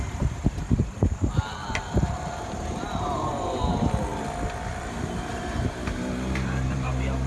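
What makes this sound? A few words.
outboard motor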